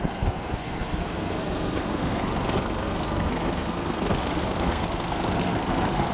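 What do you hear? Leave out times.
Indoor racing go-kart running at speed.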